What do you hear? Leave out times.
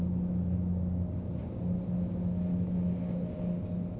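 Steady low engine hum, droning on without a break while its pitch wavers a little.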